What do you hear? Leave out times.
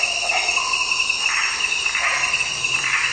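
Natural soundscape recording of a dense insect chorus, crickets trilling steadily at a high pitch, with short calls scattered through it.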